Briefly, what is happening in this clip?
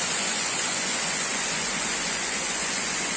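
Waterfall pouring: a steady rush of falling water, with a steady high-pitched hiss above it.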